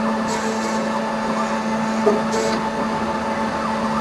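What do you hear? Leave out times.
Plus Mill S5 five-axis dental milling machine running steadily, its spindle and bur cutting a zirconia disc: a steady hum with several fixed tones above it and light scraping.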